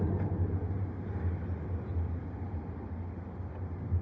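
Steady low hum and background room noise in a large, echoing church, with a sharp click and a fainter second click just after the start.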